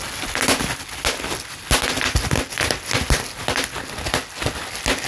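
Bubble wrap being popped: about a dozen sharp, irregularly spaced pops, with the plastic sheet crinkling between them.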